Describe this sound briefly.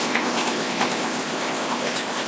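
Steady, even hiss of room background noise, with no clear single event.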